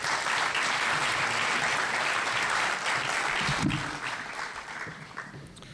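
Audience applauding, starting suddenly and fading away over the last two seconds. A single dull thump about three and a half seconds in.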